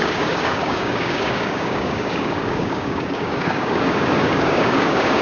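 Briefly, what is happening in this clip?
Ocean waves and surf.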